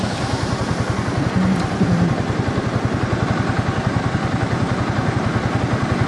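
Yamaha R15 V3's single-cylinder engine idling at a standstill, with a steady, fast, even pulse.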